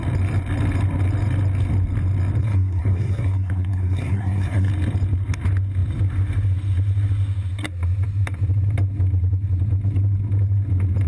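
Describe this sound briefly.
Steady low rumble of road vibration and wind picked up by a seat-post-mounted action camera on a bicycle riding over wet city streets.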